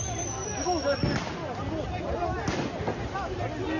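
A thin high whistle that ends in a sharp bang, then a second bang about a second and a half later, over a crowd's chatter.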